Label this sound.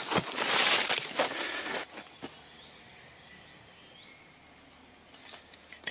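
tarpaulin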